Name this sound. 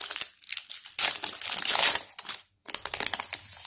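card pack wrapper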